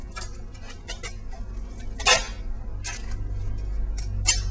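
Handling noise of tape being worked over a foam sword pommel: scattered small clicks and crinkles, with a louder short rasp of tape about two seconds in and another near the end, over a low steady hum.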